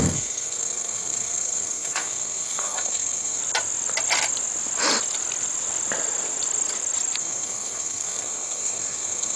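Steady high-pitched chirring of an insect chorus, with a few short clicks and taps scattered through it, the loudest about five seconds in.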